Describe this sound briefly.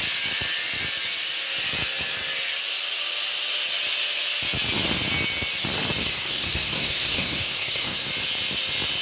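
Electric angle grinder with its disc pressed against metal, a continuous high hiss.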